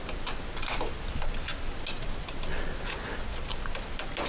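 Irregular small plastic clicks and taps of a DDR3 memory stick being handled and pressed against its motherboard slot and latches. The clicks come unevenly, the loudest about a second in and again near the end.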